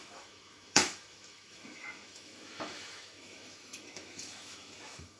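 Cutlery clacking and scraping on a ceramic plate while a knife cuts into a cooked haggis: one sharp clack about a second in, then a few lighter clicks.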